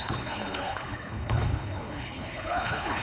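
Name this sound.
whistle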